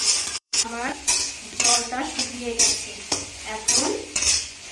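Flat metal spatula stirring steamed taro (kochu) stems in a steel kadai, scraping against the pan about twice a second over a steady hiss.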